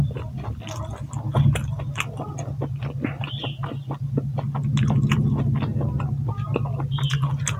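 A person chewing food, with many small irregular mouth clicks and smacks, over a steady low hum.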